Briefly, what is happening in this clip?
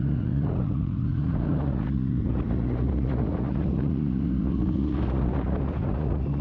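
Motorcycle engine pulling away.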